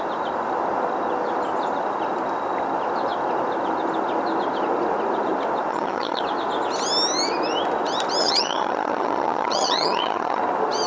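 Small songbird chirping: about halfway through, four quick clusters of high notes, each sweeping up and then down, with faint scattered chirps before them, over a steady background noise.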